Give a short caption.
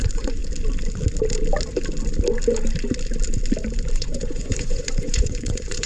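Muffled churning and gurgling of water around an underwater camera during a freedive, with scattered light knocks.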